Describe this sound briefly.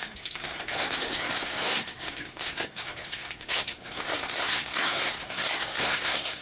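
Clear plastic bag crinkling and paper instruction booklets rustling as they are handled, a run of irregular soft crackles.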